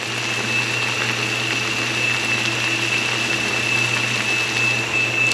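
A pot of fish and greens cooking in coconut milk (ginataang lapu-lapu), boiling with a steady bubbling hiss. A steady high-pitched whine and a low hum run underneath.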